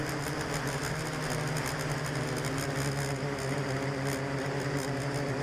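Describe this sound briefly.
Blade 350 QX quadcopter's electric motors and propellers running, close to the on-board camera.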